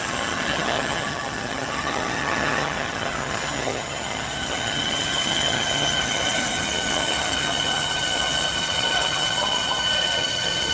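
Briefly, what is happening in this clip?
Southeastern electric multiple-unit trains moving through the station: a high electric traction whine made of several steady tones over wheel-on-rail running noise.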